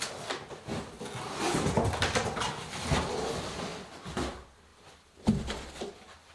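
A large cardboard shipping box is dragged up and off an inner box, with cardboard scraping and rustling against cardboard for several seconds. One sharp knock comes about five and a half seconds in as the empty box is handled.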